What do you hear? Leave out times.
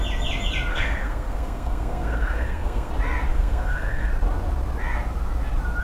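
Birds calling.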